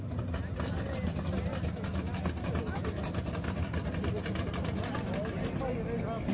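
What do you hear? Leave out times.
A slow procession of classic cars driving past, their engines rumbling steadily, with a car revving up now and then.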